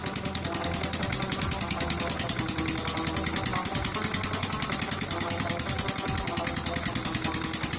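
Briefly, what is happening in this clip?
Petter single-cylinder diesel engine running steadily with a fast, even pounding beat, driving a mini tubewell pump coupled directly to its shaft.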